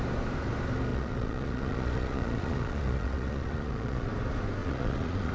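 Yamaha Ténéré 700's parallel-twin engine running at fairly steady revs while the bike is ridden, heard from the rider's camera.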